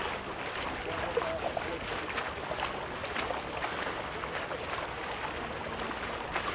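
Water lapping and splashing, with irregular sharper splashes every second or so.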